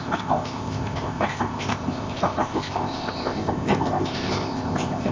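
Backyard chickens clucking: a steady scatter of short calls mixed with brief sharp clicks.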